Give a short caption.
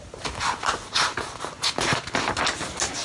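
Paper rustling and soft knocks as colouring-book pages are turned and handled.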